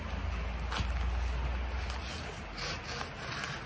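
Hands working at the paper-and-foil wrapping of a block of cigar tobacco to open it, with a sharp click about a second in and faint rustling later on.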